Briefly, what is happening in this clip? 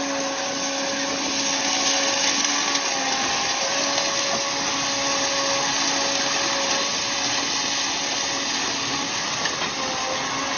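Tracked launch and recovery tractor of a Shannon-class lifeboat running, a steady engine hum with a hiss, growing louder as it works close by.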